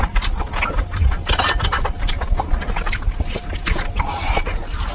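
Close-miked eating sounds: a hand squishing and mixing fried rice with curry on a plate, with wet chewing, as a fast run of sticky clicks and squelches.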